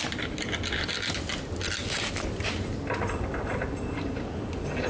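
Light metallic clicks and scraping of a spark plug and socket being handled and the plug turned by hand in threads it has cut for itself in a soft aluminium head. The clicks come thickly for about the first two and a half seconds, then fade to a few faint ticks.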